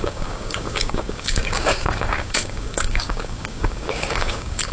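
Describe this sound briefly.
A person biting and chewing curried meat eaten by hand: a dense, irregular run of sharp, wet mouth clicks.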